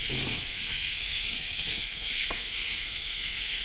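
Steady high-pitched whine over a hiss, with a faint tick about two and a half seconds in.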